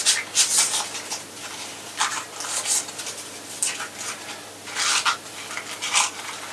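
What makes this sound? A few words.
dish greasing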